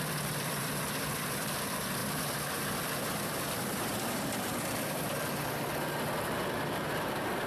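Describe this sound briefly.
Engine droning steadily inside a vehicle's cab with a steady whining hum.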